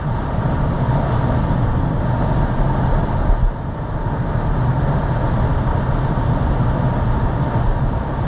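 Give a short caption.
Steady, rumbling wind buffeting on a head-mounted GoPro's microphone while riding an e-bike, loudest at the low end.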